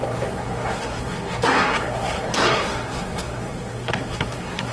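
A cloth rag being pushed into a plastic dashboard gauge housing: two short rustling scrapes about two seconds in, then a few light plastic clicks near the end.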